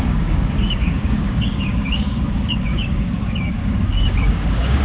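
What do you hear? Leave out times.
Steady low rumble of wind on the microphone, with short high chirps over it now and then.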